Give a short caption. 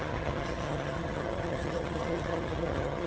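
Electric locomotive hauling a train as it approaches along the track, giving a loud, steady hum of several held tones over a low rumble.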